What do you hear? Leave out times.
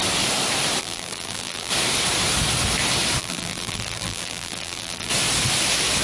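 Steady rain falling, an even hiss with no let-up.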